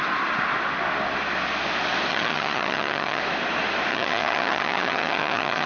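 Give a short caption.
The four Allison T56 turboprop engines of a US Navy P-3 Orion run as the aircraft rolls along the runway, a propeller drone under a steady turbine whine.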